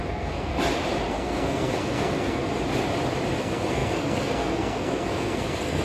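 Keisei AE-series Skyliner electric train pulling into an underground station, its cars running past close by with a steady loud rumble of wheels and rushing air. The sound jumps up suddenly about a second in, as the front of the train passes.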